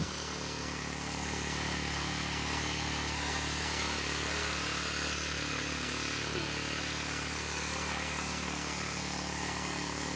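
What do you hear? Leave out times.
Mitsubishi-engined rotary garden tiller running steadily while tilling soil.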